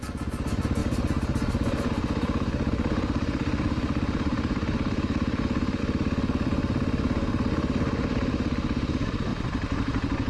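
Dual-sport motorcycle engine running steadily at low revs as the bike rolls slowly, its firing pulses close to the mic and even throughout.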